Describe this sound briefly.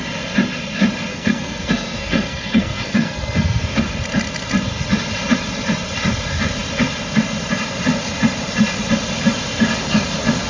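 GWR Castle class steam locomotive 5043 Earl of Mount Edgcumbe standing with its safety valves blowing off: a loud, steady hiss.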